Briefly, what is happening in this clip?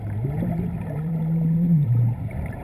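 Underwater scuba sound: a regulator's breathing and exhaled air bubbles gurgling and rumbling.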